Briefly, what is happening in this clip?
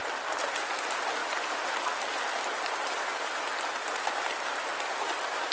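Steady rain falling: a dense, even hiss with scattered sharp drop clicks through it.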